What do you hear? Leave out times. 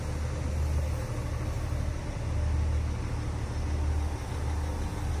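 NI Railways Class 3000 diesel multiple unit's underfloor diesel engine idling at a standstill: a loud, steady low rumble with an uneven throb.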